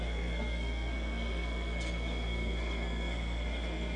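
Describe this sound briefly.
Steady low hum with two faint, thin high-pitched whines over an even background hiss, with no distinct event.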